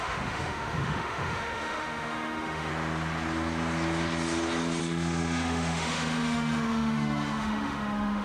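A train passing at the trackside: a steady running noise with humming motor tones that come in a few seconds in and step up and down in pitch, loudest about midway.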